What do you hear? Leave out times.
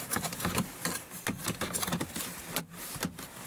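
A plastic power window master switch panel being pressed back into a Toyota RAV4's driver-door armrest trim: rattling and scraping, with a run of sharp clicks and knocks.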